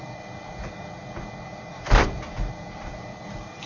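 A brief knock about two seconds in, with a smaller one shortly after, over quiet room tone with a faint steady whine.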